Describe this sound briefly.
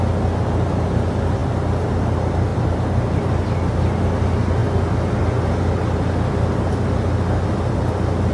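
Steady low rumbling background noise.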